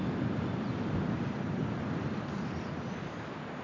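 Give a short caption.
Low, dense outdoor rumble of the open harbour air.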